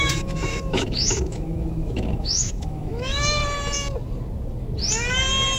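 Domestic cat meowing repeatedly, about five drawn-out meows with short gaps between them, begging for food while a person eats.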